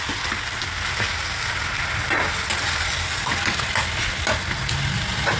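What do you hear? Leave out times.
A spatula stirring and scraping mashed roasted brinjal as it is sautéed in oil in a frying pan: a steady sizzle with frequent, irregular clicks of the spatula against the pan.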